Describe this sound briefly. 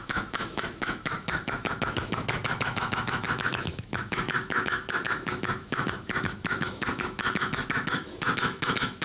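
Rapid hand-chopping massage (hacking tapotement).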